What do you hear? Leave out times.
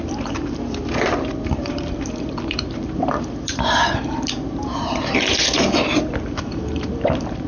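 A person eating thick Korean loach soup (chueotang) from a spoon.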